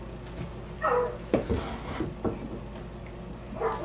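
A dog in another room gives a short yelp, falling in pitch, about a second in, and another brief call near the end: she is alerting on what she takes for a mouse. A few light knocks sound between the calls.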